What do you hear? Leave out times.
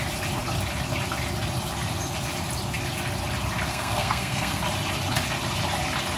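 Steady rushing background noise, with a few sharp clicks and ticks of a carving knife against a metal tray as a roast duck is cut up.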